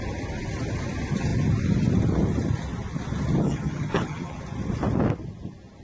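Concrete pump truck's diesel engine running steadily while it pumps concrete into the foundation forms, with a few short sharp clunks in the second half.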